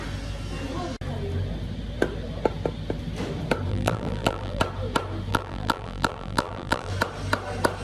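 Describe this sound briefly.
Heavy steel hammer striking hardwood, driving a glued tenon into a mortise in a carved table leg.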